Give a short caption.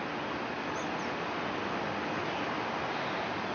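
Steady outdoor background hiss.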